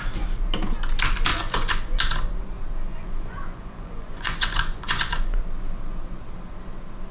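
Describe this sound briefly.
Computer keyboard keystrokes in short groups of a few sharp clicks.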